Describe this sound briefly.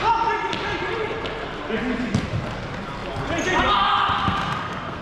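Futsal ball being kicked and struck on a sports hall court.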